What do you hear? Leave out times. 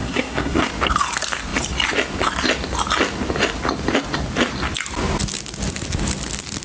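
Hard coloured ice being bitten and crunched between the teeth close to the microphone: a dense, continuous run of crackling crunches.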